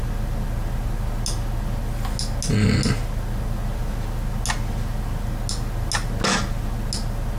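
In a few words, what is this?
computer mouse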